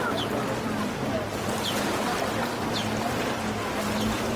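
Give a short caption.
Small sea waves washing onto a pebble shore, with a steady low hum underneath.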